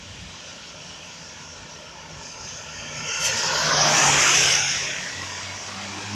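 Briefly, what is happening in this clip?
Cars passing one after another on a rain-wet road, each pass a swell and fade of tyre hiss, about five in all.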